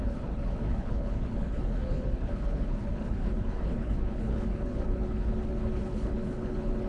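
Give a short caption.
Airliner cabin of an Airbus A321neo with its engines idling on the ground.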